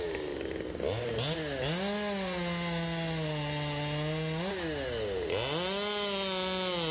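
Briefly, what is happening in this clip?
Gasoline chainsaw cutting tree limbs. The engine revs up into a cut and sags a little in pitch under load.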